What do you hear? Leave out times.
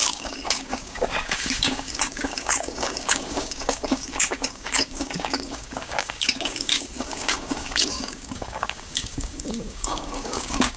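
Close-up chewing and biting of Korean blood sausage (sundae steak): a dense, continuous run of small mouth clicks and smacks.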